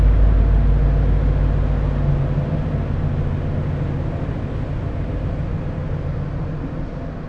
under Jannowitzbrücke, Berlin - standing still
Sonopoetic paths Berlin
Berlin, Germany, 3 September